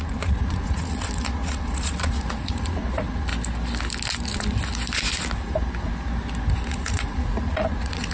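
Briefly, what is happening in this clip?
Wrapping being torn open and crinkled by hand, in irregular rustles, tears and clicks with short pauses between.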